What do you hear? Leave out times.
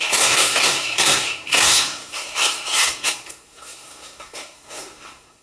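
Cordless drill-driver run in a series of short bursts with clicks and rattles, undoing the nut on the 12-volt battery's positive cable.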